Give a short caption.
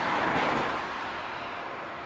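A car passing by on a street.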